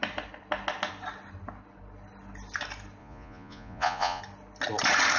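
Stainless steel mesh sieve being tapped and shaken to sift flour into a glass bowl: short clusters of light metallic clicks, then a louder, denser rattle of about a second near the end.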